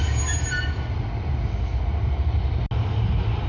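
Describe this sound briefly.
British Rail Class 153 diesel railcars idling at the platform: a steady low rumble from their underfloor Cummins diesel engines.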